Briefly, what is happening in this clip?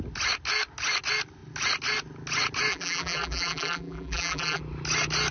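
Cordless electric pruning shears working their blades over and over, each stroke a short mechanical snap-whir.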